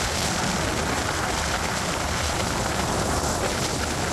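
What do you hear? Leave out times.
1987 Chevrolet K10 pickup driving at a steady speed, heard from inside the cab.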